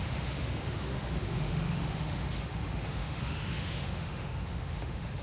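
Steady low rumble of street traffic, with a few faint chops of a large coconut knife shaving the husk off a young coconut.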